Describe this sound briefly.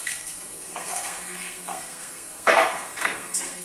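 Kitchenware clattering: bowls, containers and utensils being knocked and set down on a counter in a run of short clinks and knocks.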